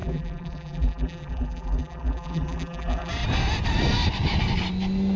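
RC model plane on its takeoff roll: a rasping scrape from the tailwheel rubbing against the fuselage, over a motor whine that rises as the throttle comes up. Near the end the propeller settles into a steady tone at full power, and wind rumbles on the microphone.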